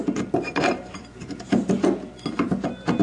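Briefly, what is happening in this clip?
Metal parts of a milling machine's top-end bearing housing and sheave clinking and knocking as they are turned and shifted by hand, in irregular taps and scrapes.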